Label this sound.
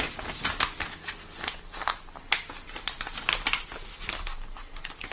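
paper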